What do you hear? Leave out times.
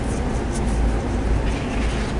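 A page of a large, thick photobook being turned by hand.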